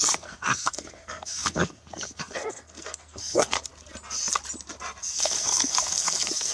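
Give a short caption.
Golden retriever barking, yipping and snapping excitedly at the spray of a garden hose nozzle, many short calls in quick succession.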